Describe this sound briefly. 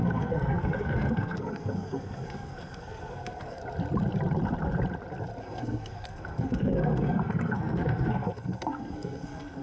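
A scuba diver breathing underwater through a regulator.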